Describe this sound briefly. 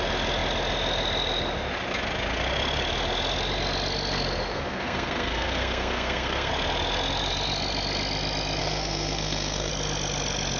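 Heavy military truck's diesel engine running as it slowly pulls a lowboy trailer loaded with a steam locomotive tender, with a steady low hum and a high whine that rises and falls several times.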